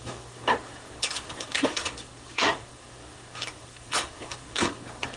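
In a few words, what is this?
impact wrench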